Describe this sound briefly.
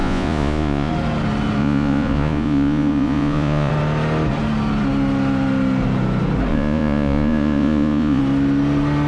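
Chevrolet Camaro Touring Car Masters race car's V8 engine at racing speed, heard from inside the cockpit. The engine note falls and climbs several times through the corners.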